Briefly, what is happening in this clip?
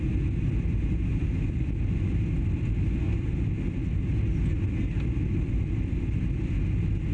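Steady low rumble of a jet airliner's engines and rushing air heard inside the cabin on final approach to landing.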